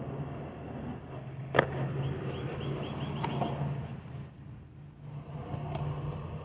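Skateboard wheels rolling on concrete with a steady low rumble. There is a single sharp knock about two seconds in, and near the end comes the sharp snap of the tail popping off the ground as the board is flipped into the air.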